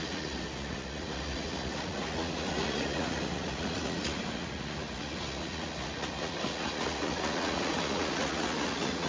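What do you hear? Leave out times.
Canadian National freight train's covered hopper cars rolling past, their wheels running steadily on the rails.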